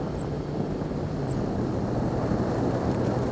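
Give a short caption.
Wind rushing over a helmet-mounted microphone and road noise from riding a Yamaha XJ6 Diversion on a wet road, with the bike's 600 cc inline-four engine a steady low hum underneath.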